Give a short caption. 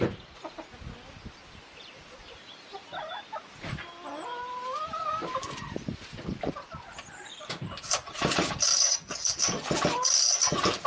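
Husqvarna chainsaw being pull-started over and over.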